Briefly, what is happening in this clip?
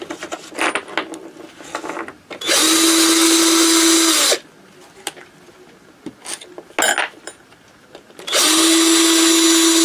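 Cordless drill-driver backing out the screws of a Minarelli AM6 engine's aluminium crankcase.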